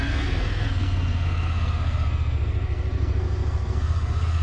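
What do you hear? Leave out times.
Motorcycle engine heard from on board the bike, its pitch rising and falling as it slows for and accelerates out of hairpin corners.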